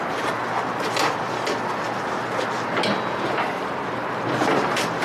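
A wooden battery box being pushed and wedged into the Pulse Ecoped e-bike's battery compartment: a handful of short knocks and scrapes of wood against the bodywork, the loudest near the end, over a steady background hiss.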